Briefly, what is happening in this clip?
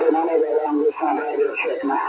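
Single-sideband voice heard through the Xiegu G90 HF transceiver's speaker.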